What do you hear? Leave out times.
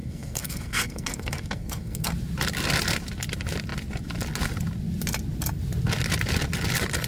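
Plastic bags rustling and crinkling as food is picked out of a zip-top bag with a bag-covered hand and laid in a titanium pan, with scattered light scrapes and clicks, over a low steady rumble.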